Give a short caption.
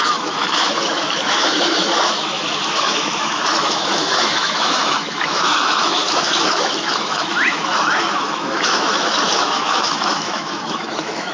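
Water lapping and splashing, with many small irregular slaps and trickles.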